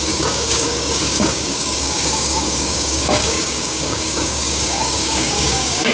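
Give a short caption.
Water at a rolling boil in a metal pot with petai pods in it, a steady bubbling hiss. A few sharp clicks and knocks against the pot.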